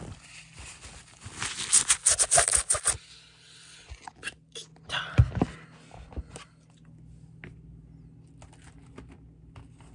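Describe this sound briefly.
Close-up handling noises: scattered scrapes, crackles and clicks from hands working small objects.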